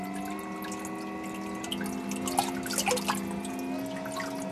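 BlueRobotics T200 underwater thruster running submerged in a tub, driven forward: a steady electric motor whine that shifts pitch a few times, with churned water splashing and dripping, busiest about midway.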